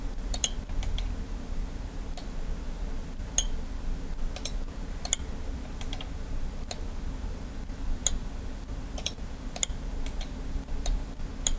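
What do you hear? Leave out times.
Computer mouse clicking: short, irregular clicks scattered throughout, over a faint low steady hum.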